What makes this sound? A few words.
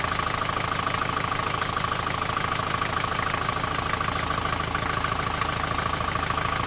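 bus engine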